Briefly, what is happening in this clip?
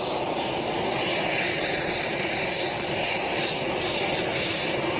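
Steady, loud aircraft engine noise, an even dense rush with no let-up, heard from inside the cabin of an aircraft in flight.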